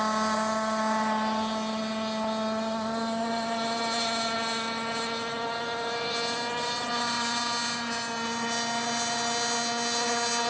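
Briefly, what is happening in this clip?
Small two-stroke gas engine of a radio-controlled F1 outboard racing boat running at speed with a steady note.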